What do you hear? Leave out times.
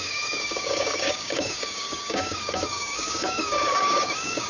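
Angle grinder with a strip disc cleaning steel box tubing, heard very faintly, its motor whine dipping and rising in pitch as the disc is pressed on and eased off.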